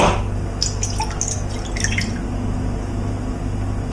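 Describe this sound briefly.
Water poured from a glass tumbler into a stainless-steel saucepan: a sharp clink just before a short splashing pour.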